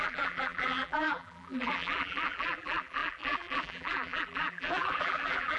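Loud laughter in rapid, rhythmic bursts, with a brief pause about one and a half seconds in.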